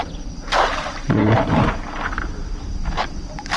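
Handfuls of corn groundbait thrown from a cup spattering onto the lake surface, about half a second in and again near the end, with a brief low hum in between.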